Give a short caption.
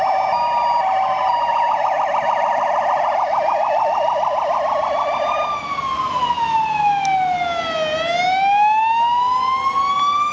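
Several police sirens sounding together as escort vehicles pass: overlapping rising and falling wails.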